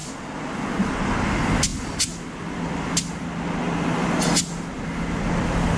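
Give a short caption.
Compressed air hissing from a gauge-equipped tyre inflator into a scooter's soft front tyre, swelling and dropping in spurts, with several sharp clicks along the way.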